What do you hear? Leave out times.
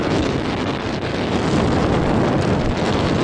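Wind buffeting a phone microphone from inside a moving car: a steady rushing noise that drowns out everything else.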